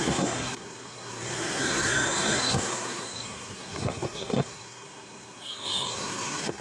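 Wind rushing over the microphone and road noise from a motorbike riding up a hill road, rising and falling, with a few sharp knocks about two and a half, four and six and a half seconds in.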